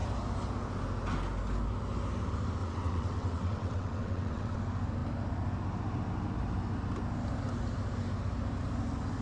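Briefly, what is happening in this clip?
A motor vehicle driving on the road: a steady low drone of engine and road noise with no change in pace.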